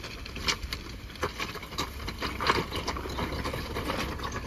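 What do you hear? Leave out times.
Jeep Wrangler engine running at low revs while it crawls over loose cobblestones, its tyres crunching and knocking stones with scattered sharp clicks.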